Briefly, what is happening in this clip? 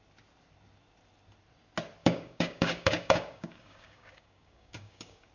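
A spoon or spatula scraping and knocking against a plastic mixing bowl and a metal springform tin as thick cheesecake filling is scooped in and spread.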